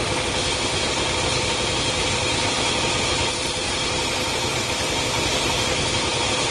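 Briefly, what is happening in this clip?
Sawmill saw machinery running steadily: a constant loud mechanical hum with a steady high whine over it.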